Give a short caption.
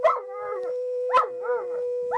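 An Irish wolfhound and a man howling together.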